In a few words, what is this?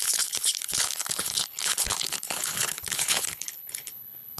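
foil wrapper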